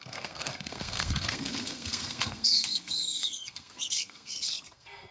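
A lurcher's scuffle with a rabbit in wet stubble and undergrowth: a rapid rustling and thudding for about two and a half seconds, then several high, wavering squeals from the caught rabbit.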